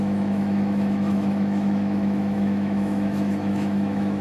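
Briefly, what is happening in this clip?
Hoover front-loading washing machine running with wet laundry turning in the drum.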